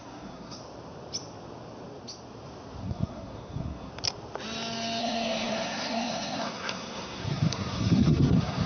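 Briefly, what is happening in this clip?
Fujifilm instax mini 90 instant camera: a sharp shutter click.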